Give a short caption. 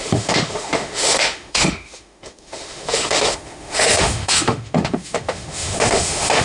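Hockey sticks striking pucks on a plastic-tiled shooting pad, blade scrapes on the tiles and pucks clacking against wooden boards and other pucks: a run of sharp, irregular cracks and clatters.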